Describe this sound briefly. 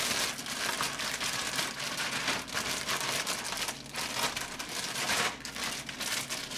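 Clear plastic zip-top bag crinkling and rustling as it is shaken and squeezed to mix pieces of pork loin with marinade. The rustling is near-continuous, with a few short breaks.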